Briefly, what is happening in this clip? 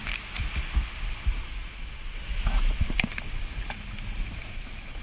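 A raft sliding down an enclosed water-slide tube: rushing, sloshing water and a steady low rumble, with many short knocks as the raft bumps along the tube.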